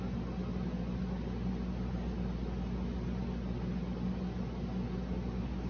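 Steady low hum with an even hiss underneath, the running background noise of a fan or similar machine in the room.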